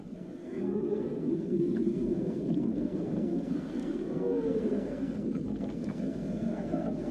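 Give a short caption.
Humpback whale calls heard underwater: a dense, low moaning with a few slow gliding tones.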